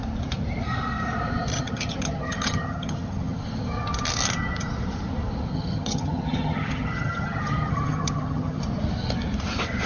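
Nylon zip tie being pulled tight through its ratchet head by hand: a series of faint, scattered clicks, with one sharper click about four and a half seconds in.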